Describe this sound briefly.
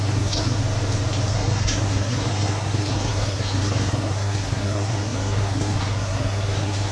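Patties sizzling in a frying pan on the stove over a steady low hum, with a few clinks of a utensil against the pan.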